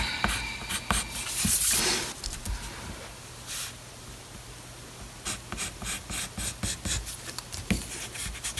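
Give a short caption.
Pencil drawing lines on paper: a run of quiet, short scratchy strokes.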